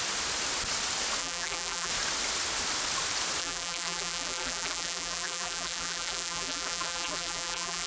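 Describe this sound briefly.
Steady rain falling, an even hiss of drops that holds unchanged throughout.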